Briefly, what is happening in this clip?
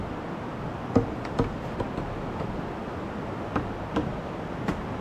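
Machete blade chopping into a bamboo pole.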